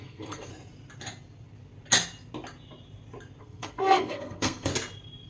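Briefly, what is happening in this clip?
A stainless-steel pressure cooker being opened: its weight is lifted and the lid twisted free of the pot. There are sharp metal clicks and knocks.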